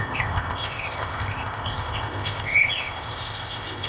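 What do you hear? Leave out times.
Small birds chirping in many short, quick calls over a steady background noise.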